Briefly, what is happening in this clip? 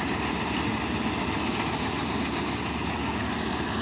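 Malkit 997 combine harvester running steadily while cutting and threshing wheat.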